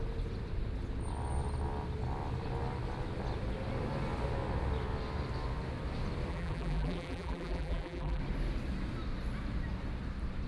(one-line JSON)
{"title": "Jiancheng Park, Taipei City - in the Park", "date": "2014-02-28 13:47:00", "description": "Afternoon sitting in the park, Traffic Sound, Sunny weather, Playing badminton\nPlease turn up the volume a little\nBinaural recordings\nSony PCM D100 + Soundman OKM II", "latitude": "25.05", "longitude": "121.52", "timezone": "Asia/Taipei"}